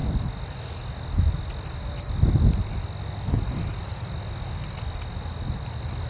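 Insects in the grass buzzing in a steady high trill over the low drone of a distant Boeing B-17 Flying Fortress, its four radial engines at takeoff power as it lifts off. Gusts of wind buffet the microphone, the strongest about two seconds in.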